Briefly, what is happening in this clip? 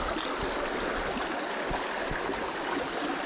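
Shallow stream flowing over rocks: a steady rush of water, with a few faint ticks.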